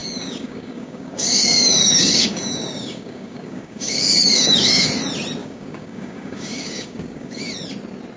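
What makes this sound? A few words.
bird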